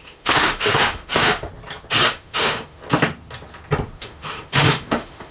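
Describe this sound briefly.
A hard probe on a handheld tool knocking and scraping against a wooden cabinet top and ceiling panel.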